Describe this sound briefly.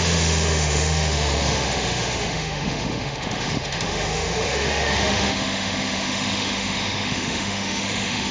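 John Deere 8520's six-cylinder diesel engine running steadily while ploughing.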